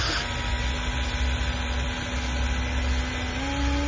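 Electric motors of a Huina 1593 RC excavator whining steadily as the boom and bucket lift, the pitch stepping up a little near the end, over a constant background rush.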